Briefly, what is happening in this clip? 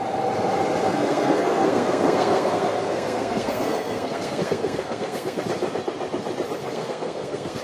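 Electric-locomotive-hauled container freight train passing close by.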